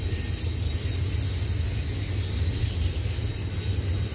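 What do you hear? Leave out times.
Double-stack intermodal freight train's container well cars rolling past steadily, a low rumble of wheels on rail with a high hiss and faint, intermittent wheel squeal as the cars round the curve.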